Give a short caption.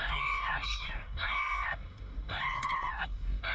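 Newborn kitten mewing: about a dozen short, high, thin cries that rise and fall in pitch, coming in bunches with brief pauses.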